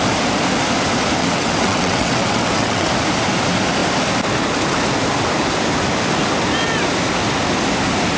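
Whitewater rapid rushing: a loud, steady wash of churning river water with no let-up.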